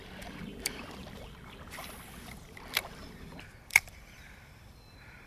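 Creek water sloshing and burbling around a wading angler, with a few sharp clicks, the loudest about three and a half seconds in.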